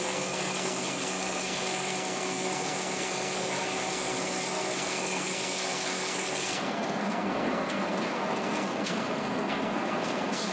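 Mini concrete batching plant running: a steady machine hum with several constant tones. About six and a half seconds in, it changes abruptly to a rougher rattling churn with scattered knocks.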